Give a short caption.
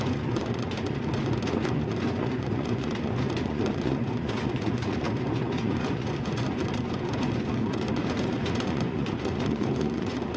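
Deutsche Reichsbahn LVT railbus (Ferkeltaxe) running at steady speed, heard from the driver's cab: a constant diesel engine hum mixed with the rumble of wheels on the track, with a few faint clicks.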